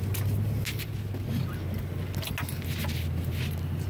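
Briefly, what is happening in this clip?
Low, steady drone of engine and tyres heard from inside a car's cabin while driving on a snow-covered highway, with scattered light ticks.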